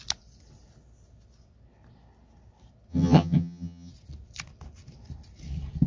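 Squirrel tree steps being threaded onto a nylon webbing strap by hand: light clicks and rustles of the strap and steps, with a louder knock about two and a half seconds in.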